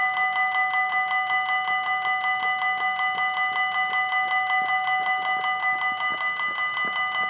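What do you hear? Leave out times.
Level crossing warning bell ringing with fast, even strokes and a steady pitch, warning road users that a train is approaching.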